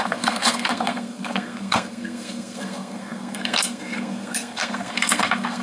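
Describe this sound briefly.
Light, irregular clicks and taps of hard plastic toy parts and figures being handled and set in place on a plastic playset, some in quick little runs, others single.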